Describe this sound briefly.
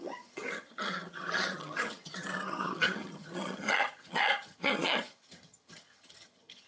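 Six-week-old puppies growling and barking as they play.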